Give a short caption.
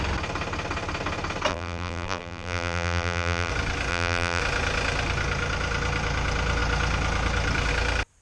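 New Holland TN70DA diesel tractor engine running with a steady, even rhythm, heard partly from inside the cab.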